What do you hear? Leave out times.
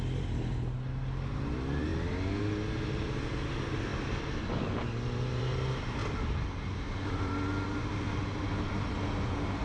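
Kawasaki ZX-6R sport bike's inline-four engine running under way.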